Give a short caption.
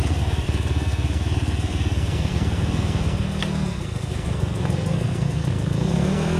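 Enduro dirt bike engine running under throttle off-road, its pitch rising and falling as the rider works the throttle.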